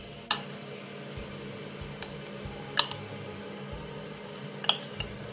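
Tomato wedges being packed into a glass jar: about five light, sharp clicks and taps against the glass, spaced irregularly.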